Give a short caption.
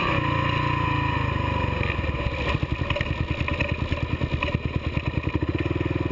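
Kawasaki KLR dual-sport motorcycle's single-cylinder four-stroke engine running steadily while riding a dirt track, heard from on the bike.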